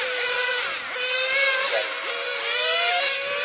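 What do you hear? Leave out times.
Several radio-controlled race cars' small high-revving engines screaming as they lap, their pitch rising and falling again and again as they brake and accelerate through the corners, the sounds of several cars overlapping.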